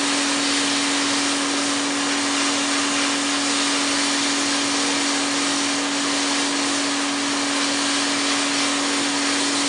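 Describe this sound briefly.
Sandblast cabinet gun blasting revolver parts with compressed air and abrasive: a loud, steady hiss over a steady motor hum.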